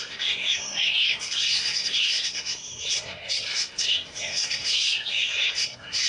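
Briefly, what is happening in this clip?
Many caged birds chirping and calling at once in a dense, unbroken high chatter.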